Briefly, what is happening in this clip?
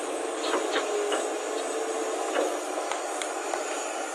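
Hyundai crawler excavator running steadily while it dumps a bucket of soil and stones into a dump truck's steel bed.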